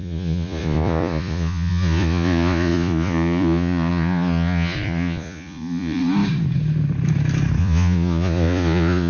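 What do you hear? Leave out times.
Dirt bike engine revving hard on a motocross track, its pitch rising and falling with throttle and gear changes.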